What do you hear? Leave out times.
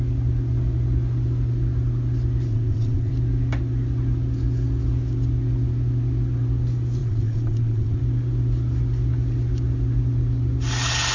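A steady low hum with a few faint clicks.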